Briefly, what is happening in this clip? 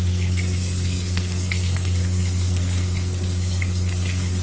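Cumin seeds and green chillies sizzling and crackling in hot oil in a kadai.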